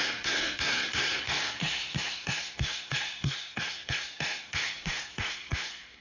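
Hammer tapping an aluminium punch against the distributor drive gear of a Jaguar XK engine block: light, even taps, about three a second, with a short pause before a last tap near the end. The taps are driving the distributor drive out of the block.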